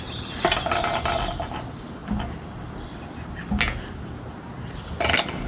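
Insects chirring steadily at a high pitch, with a few faint metallic clicks as a bolt and washer are turned by hand into a spring nut in steel strut channel.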